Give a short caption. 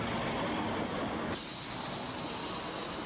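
Lisbon Remodelado tram standing at a stop.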